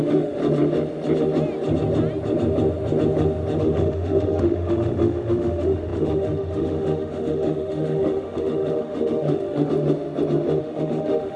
Cavalhadas - Festa Popular
festa Cavalhadas em Goiás